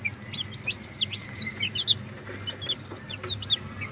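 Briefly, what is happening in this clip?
Newly hatched chicks peeping: many short, high, falling peeps in quick succession, over a steady low hum.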